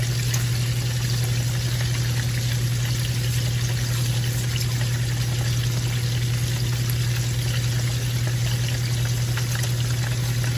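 A steady low hum under an even hiss, with a few faint light clicks.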